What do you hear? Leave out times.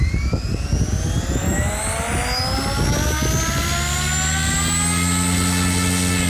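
TDR II radio-controlled helicopter spooling up.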